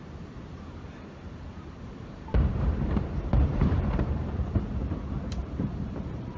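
Fireworks shells bursting overhead: two loud booms about a second apart, followed by a lingering rumble and a few smaller pops.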